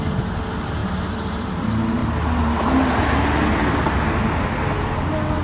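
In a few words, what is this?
car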